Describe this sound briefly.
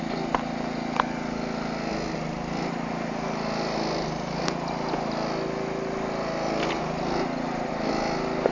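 Engine of a bitumen distributor truck running steadily while it sprays prime onto road base, slowly growing louder.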